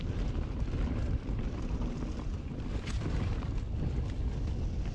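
Mountain bike riding down a trail, heard through an action camera's microphone: a steady low rumble and wind buffeting, with frequent sharp clicks and rattles from the bike.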